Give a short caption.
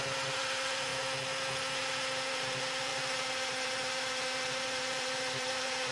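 Corded hammer drill boring into a brick wall.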